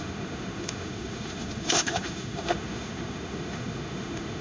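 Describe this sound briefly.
Metal clicks and rattles of a hurricane lantern being handled.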